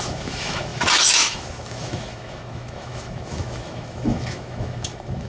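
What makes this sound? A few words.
handling noise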